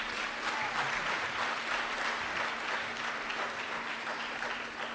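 Audience applauding, swelling in the first second and tapering off near the end.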